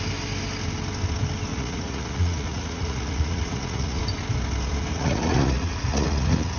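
Komatsu PC 200 excavator's diesel engine running steadily at a low, even rumble.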